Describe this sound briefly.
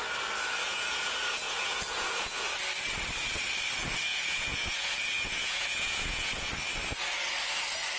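A power tool working on metal, running steadily.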